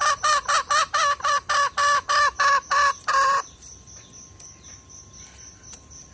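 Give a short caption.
Caged male junglefowl rooster crowing.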